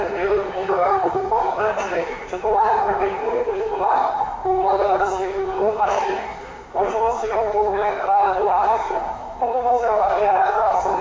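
Speech only: another person's voice putting a question, heard thin and without any low end, as if over a call line.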